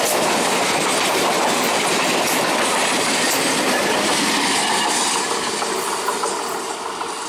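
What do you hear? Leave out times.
Katwa–Howrah EMU local train passing at speed. It grows louder as it comes in.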